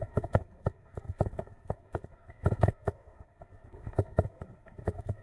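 Handling noise from cranking a spinning reel: irregular sharp clicks and knocks, several a second.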